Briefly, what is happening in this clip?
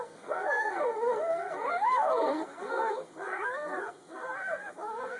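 A litter of newborn puppies, less than a day old, squealing and whining.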